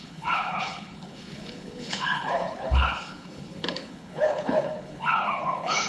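An animal, likely a dog, barking repeatedly in short calls, roughly once a second. A single sharp click comes about three and a half seconds in.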